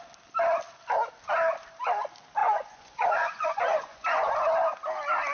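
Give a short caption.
A pack of beagles baying on the track of a cottontail rabbit, their many calls overlapping almost without a break.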